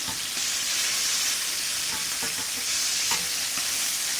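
Chicken thighs sizzling in hot olive oil in an enamelled cast-iron pan as they are turned over with tongs, with a few light clicks of the tongs against the pan. The sizzle drops suddenly to a quieter level just before the end.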